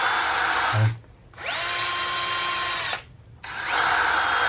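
Two Bosch 10.8 V cordless drill/drivers, the brushless GSR 10.8 V-EC and an older model, run at free speed in turn: three runs of about a second and a half each. Each spins up with a rising whine and stops quickly. The runs alternate between a more whooshing, fan-like sound and a cleaner motor whine; the whooshing, fan-like sound is the brushless motor's.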